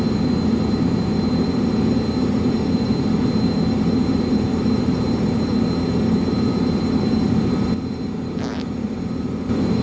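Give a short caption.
Steady, loud machinery drone around a parked airliner on the ramp.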